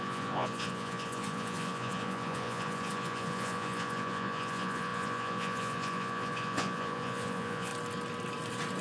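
Steady mechanical hum of shop equipment, with a constant whine and a couple of faint clicks.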